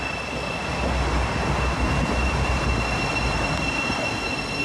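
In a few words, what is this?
train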